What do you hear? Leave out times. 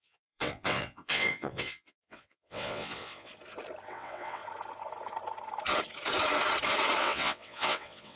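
Steel parts clinking and knocking as they are handled.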